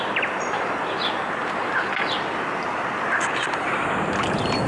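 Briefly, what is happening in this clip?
Outdoor lakeside ambience: a steady background hiss with small birds chirping in short quick trills now and then, and a few sharp clicks.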